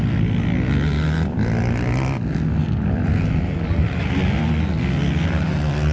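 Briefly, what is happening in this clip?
Several racing quad ATV engines revving hard, their pitch repeatedly rising and falling as the riders accelerate, shift and ease off over the dirt track's jumps and turns.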